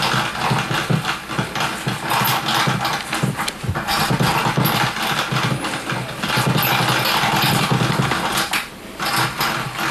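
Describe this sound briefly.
Battery-powered cat teaser toy whirring and rattling as it spins its feather lure. It runs in stop-start spells.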